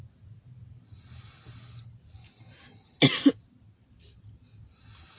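A person coughs once, a short harsh cough in two quick bursts about three seconds in, over a faint low hum.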